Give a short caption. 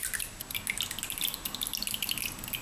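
Fingers flicking and brushing across the stiff thorns of a spiny cactus, a dense run of tiny high clicks that sounds like trickling, dripping water.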